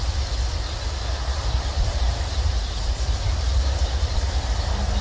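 Steady outdoor din of a large starling flock: a fine high hiss of massed chatter over a low rumble that swells near the end.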